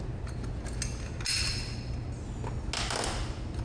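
Steel pliers clicking against a vacuum hose and its clamp as the hose is worked off the airbox. There is one sharp click with a brief ring about one and a half seconds in, and a quick cluster of clicks near the end.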